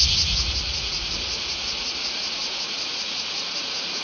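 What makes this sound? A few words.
insects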